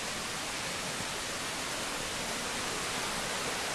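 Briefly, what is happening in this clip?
Steady, even rushing noise of running water, without breaks or distinct events.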